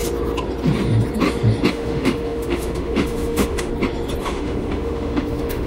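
A person chewing a bite of chocolate-dipped butter shortbread cookie: faint, irregular crunching.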